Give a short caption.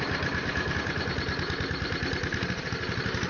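1977 Mountfield Minor M4 lawn mower's Briggs & Stratton 3 HP single-cylinder four-stroke engine running steadily on its first run after four years standing, with its auto-choke carburettor not yet overhauled.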